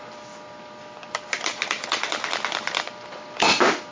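Modified Nerf blaster's mechanism clicking in a quick run of about eight clicks a second for nearly two seconds, then the blaster firing a dart with one sharp, loud pop near the end.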